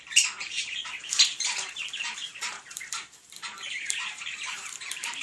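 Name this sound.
black francolin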